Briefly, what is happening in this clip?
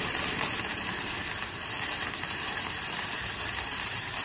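KOBE MIG welder's arc crackling and sizzling steadily as one long continuous bead is run on thin box-section steel.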